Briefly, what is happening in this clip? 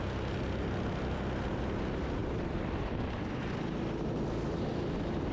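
Racing kart engine running hard at race pace, its note rising and falling a little as the driver works the throttle around the lap.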